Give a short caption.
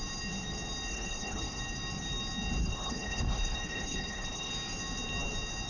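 Chamber division bells ringing steadily without a break, the signal that a division vote has been called. Faint murmur and movement sit underneath.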